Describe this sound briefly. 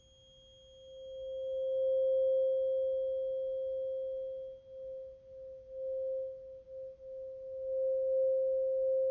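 A tuning fork ringing a steady pure tone that fades away.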